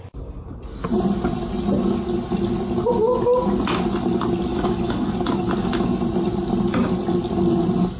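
Bathroom sink faucet running in a steady stream, the water splashing over a puppy held under it and into the basin. It starts about a second in.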